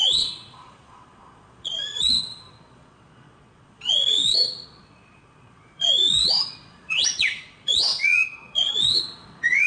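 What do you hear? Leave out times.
Asian pied starling giving short, loud, rising whistled calls over and over, in quick runs of two to six with short pauses between them. The bird is practising its calls.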